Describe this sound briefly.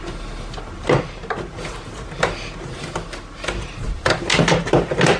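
Scattered clicks and knocks of plastic intake parts being handled and refitted: the mass airflow sensor and air intake hose going back onto the BMW S85 V10's intake.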